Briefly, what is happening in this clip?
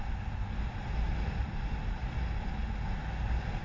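Motorcycle riding at a steady speed: wind buffeting on the microphone over the engine's steady running.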